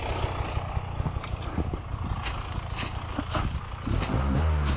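Dirt bike engine running at low revs, taking on a steadier, stronger note about four seconds in as the throttle opens. Several sharp clicks and knocks sound over it.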